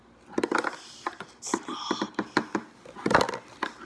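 A string of sharp knocks, taps and clatters from things being handled and set down on a table, with the loudest thump about three seconds in.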